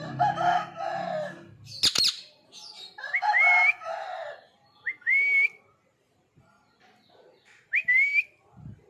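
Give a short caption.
Ring-necked parakeet calling: a series of short squawks and quick rising whistles.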